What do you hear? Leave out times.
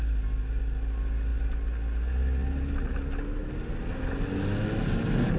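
Kawasaki ZX-10R's inline-four engine pulling under acceleration.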